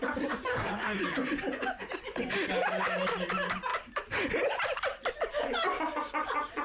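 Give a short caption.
Several men laughing hard together in a long, loud fit of laughter.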